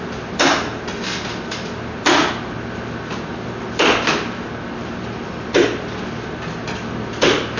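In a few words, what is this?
knocks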